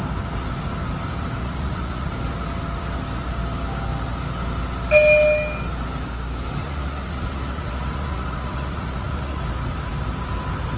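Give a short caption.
Steady rumble of an MBTA Green Line light rail car heard from inside.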